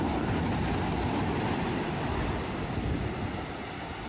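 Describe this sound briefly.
High surf breaking on a bathing beach.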